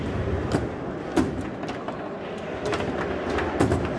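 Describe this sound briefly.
Foosball being played: the ball is struck by the players' rod-mounted figures and the rods knock against the table, giving sharp, irregular clacks and knocks, about ten of them. Under them runs a steady hall background of voices.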